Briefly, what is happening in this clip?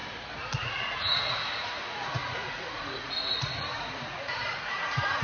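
Indoor volleyball play in a large hall: the ball being served, passed and hit, sneakers squeaking on the court, and players and spectators calling out, with echo from the hall.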